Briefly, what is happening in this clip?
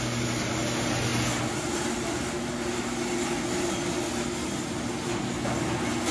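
Electric garage door opener raising a sectional garage door.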